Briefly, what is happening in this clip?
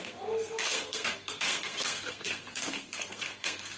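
Pudding mix sachets crinkling and being torn open by hand, in irregular crackles and sharp clicks.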